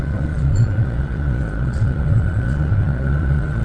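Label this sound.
mechanical hum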